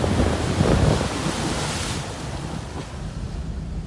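Floodwater rushing and splashing around a Land Rover Discovery Td5 as it wades through, with the five-cylinder turbodiesel engine running low underneath. The loud rush of water drops to a quieter wash about two seconds in.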